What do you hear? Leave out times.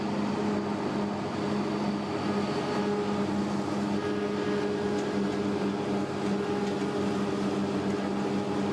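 Grasshopper 718K zero-turn mower running loud and steady while mowing.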